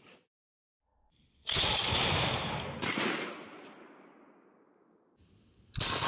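Two blasts from a Saiga 12 semi-automatic 12-gauge shotgun, about four seconds apart, each ringing out and dying away over a couple of seconds. A separate sharp crack comes a little over a second after the first blast.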